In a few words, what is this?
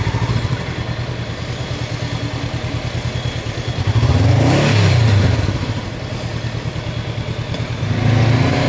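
motorcycle engine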